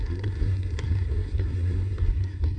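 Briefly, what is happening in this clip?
Mountain bike riding over a dirt forest trail, heard from a camera mounted on the bike: a steady low rumble with frequent knocks and rattles as the knobby tyres run over roots and ruts.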